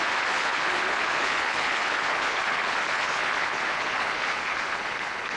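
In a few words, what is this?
audience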